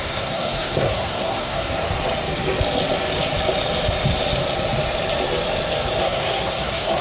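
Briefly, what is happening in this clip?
Bathroom sink tap running a thin, steady stream of water into the drain, with a few faint small knocks along the way.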